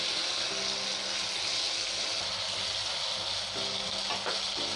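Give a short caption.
Sliced tomatoes and onions sizzling in hot oil in a non-stick pan as a spatula stirs them, being fried down until the tomatoes turn mushy.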